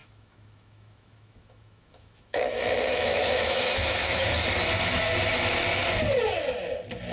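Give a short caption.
Corded electric drill boring 1/8-inch pilot holes through drywall into wood blocking, in two runs.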